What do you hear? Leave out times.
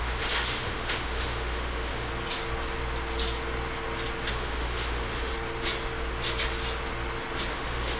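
Steady mechanical hum under scattered small metal clicks and taps as interlock hardware, nuts and bolts, is fitted to a steel electrical panel cover.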